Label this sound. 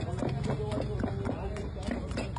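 spoon on plate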